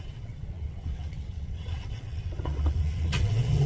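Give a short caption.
Off-road truck engines running low and steady as the vehicles crawl down a dirt slope.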